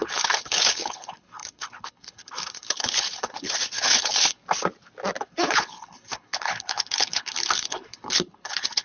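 Plastic shrink-wrap crinkling and tearing as it is pulled off a cardboard box of Panini Totally Certified Hockey cards, in irregular rustles and crackles; near the end the box is opened and a shiny card pack handled.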